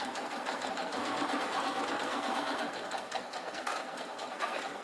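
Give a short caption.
Domestic electric sewing machine running at slow speed, stitching a straight seam through fabric and a zip.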